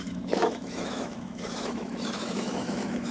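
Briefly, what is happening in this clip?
Radio-controlled monster truck driving across loose dirt: a steady motor and drivetrain hum over the rush of the tyres in the dirt.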